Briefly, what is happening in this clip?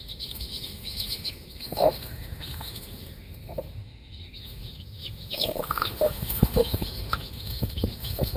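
Mother hen clucking in short, scattered calls, calling her day-old chicks to food.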